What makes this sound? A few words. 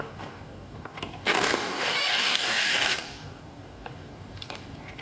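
cordless drill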